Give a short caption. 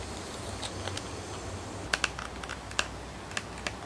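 Irregular light clicks and scratchy ticks, some in quick clusters, from hands working a stitched English Bridle leather briefcase handle with a small metal tool.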